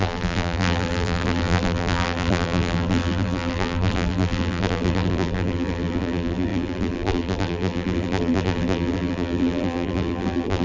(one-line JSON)
{"title": "Bd Pierre Semard, Toulouse, France - a train leaves another arrives", "date": "2022-02-26 12:00:00", "description": "a train leaves another arrives\nCaptation : ZOOM H6", "latitude": "43.61", "longitude": "1.45", "altitude": "147", "timezone": "Europe/Paris"}